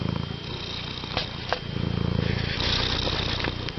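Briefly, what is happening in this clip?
Domestic cat purring close to the microphone.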